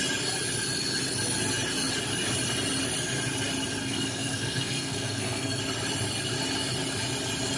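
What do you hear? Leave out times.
A brake lathe turning the braking surface of a 1955 Ford C600 truck's rear brake drum: the cutting bit shaves the spinning drum with a steady, high-pitched metallic squeal over the lathe's running motor.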